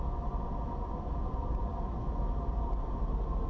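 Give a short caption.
Car driving at road speed, heard from inside the cabin: steady engine and tyre rumble with a thin, steady whine running over it.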